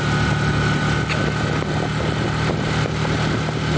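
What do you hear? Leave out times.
Steady engine hum and road noise from a moving vehicle, running at an even pace with no change in pitch.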